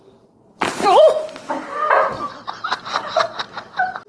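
A woman's sliding vocal cry about a second in, then a quick run of sharp clicks and smacks from a chiropractic adjustment on a treatment table.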